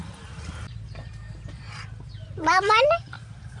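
A cat gives a single short meow that rises in pitch about two and a half seconds in, over a faint steady low hum.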